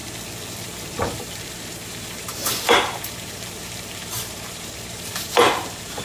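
Kitchen knife cutting down through a peeled onion into a wooden cutting board. A faint knock comes about a second in, then two sharp knocks about two and a half and five seconds in, over a steady low hiss.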